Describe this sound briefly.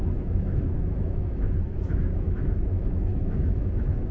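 Steady low rumble inside a Tokyo Monorail car running along its elevated guideway.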